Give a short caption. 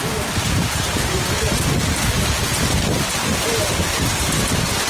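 Heavy rain falling steadily on wet pavement.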